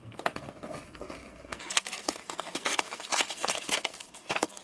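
A cardboard toy box and its plastic insert being opened by hand: rustling and crinkling with many small clicks and scrapes. The handling grows busier about one and a half seconds in.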